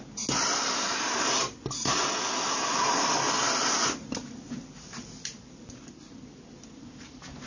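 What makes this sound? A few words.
gas torch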